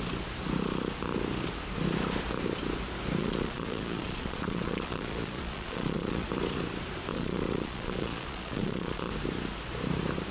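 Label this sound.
cat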